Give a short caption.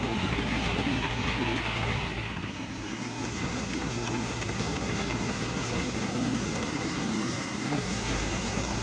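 Mahindra Yuvo 575 tractor's four-cylinder diesel engine running steadily under load while driving a rotary tiller through flooded paddy mud.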